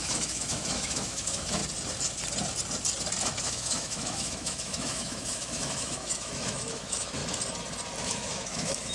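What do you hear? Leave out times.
Tractor's diesel engine running steadily as it pulls a Maschio Pitagora L small square baler at work, with frequent short clicks and knocks from the baler over the engine.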